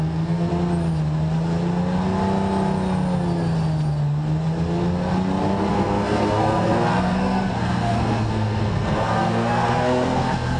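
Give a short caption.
Race car engine heard from inside the cockpit.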